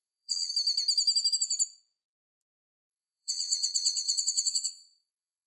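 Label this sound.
goldfinch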